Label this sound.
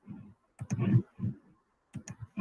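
computer mouse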